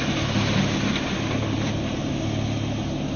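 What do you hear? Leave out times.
Isuzu dump truck's diesel engine running under load as the fully laden truck bogs down in soft ground.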